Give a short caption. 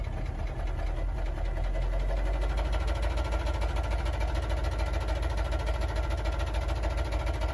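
Humvee V8 diesel engine running steadily, heard from inside the cab, with a dense, fast low pulsing.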